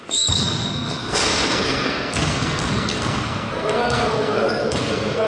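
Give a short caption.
A basketball being dribbled and bounced on a gym floor, with repeated sharp strikes that ring out in the large hall. Players' voices call out over it.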